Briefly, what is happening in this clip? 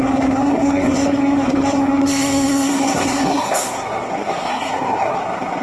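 Scania P360 fire engine's diesel engine running as the truck pulls up and stops.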